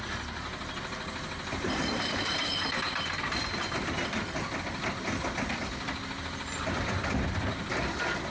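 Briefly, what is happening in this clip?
Garbage truck with a Labrie Automizer automated side-loading arm at work: the arm tipping carts with clanks and knocks over the diesel engine's running.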